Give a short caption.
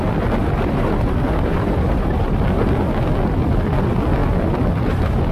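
Cruiser motorcycle riding at steady highway speed: a constant rush of wind and low engine and road noise, with no change in pace.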